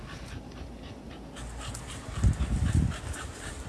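A dog panting close by, with a run of heavier breaths about two to three seconds in.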